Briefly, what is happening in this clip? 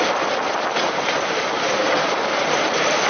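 Motorized gang car running along narrow-gauge track, heard from on board: a steady loud rolling noise of its steel wheels on the rails.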